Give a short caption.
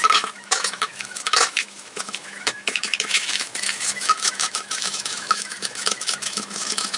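Hard plastic egg-mould halves clicking and knocking as they are handled, and cling film rustling and crinkling as it is pulled off the roll and wrapped over a mould half.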